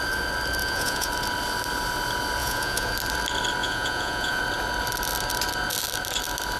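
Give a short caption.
Heavy hammer blows on a steel drift block set on a mini excavator track sprocket's shaft, driving out the stuck shaft.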